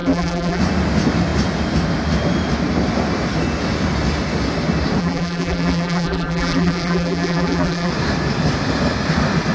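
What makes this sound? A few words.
freight train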